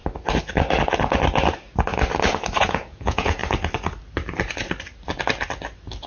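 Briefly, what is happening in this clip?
A small spatula scraping and crumbling pressed eyeshadow out of the pans of a makeup palette: rapid, irregular scratchy crunching strokes.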